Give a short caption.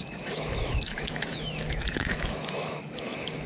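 Scattered small clicks and crackles of hands handling a landed largemouth bass and freeing a crankbait's treble hooks from its mouth.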